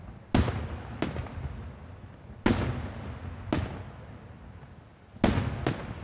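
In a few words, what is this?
fireworks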